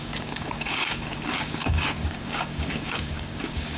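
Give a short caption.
Someone biting into and chewing crisp, flaky mini chocolate croissants made from puff pastry (frozen pie sheets). Irregular crunches and crackles of the pastry come throughout.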